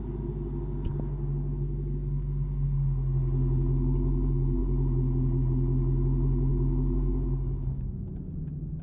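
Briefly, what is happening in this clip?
Dodge Charger R/T's 5.7-litre Hemi V8 through a JBA cat-back exhaust, idling steadily behind the parked car.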